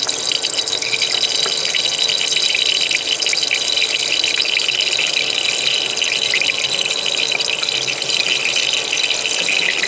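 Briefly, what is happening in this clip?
Tap water running steadily into a plastic bowl of young ginger roots in a kitchen sink, splashing as the roots are rinsed under the stream by hand.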